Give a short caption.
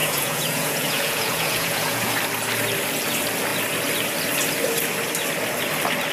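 Wheat-flour masala puri deep-frying in hot oil.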